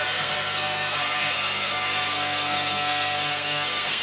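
Steady low electrical hum with a few held tones over a faint even hiss.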